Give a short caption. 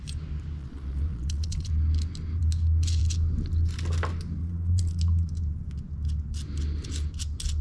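Small steel nuts and lock washers clinking and clicking in the hand as they are fitted onto a starter solenoid's terminal studs, with light metal clicks scattered throughout.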